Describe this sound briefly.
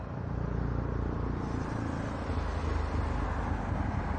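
Busy city street traffic: a steady din of car engines and tyres, with several vehicles passing whose engines rise and fall in pitch.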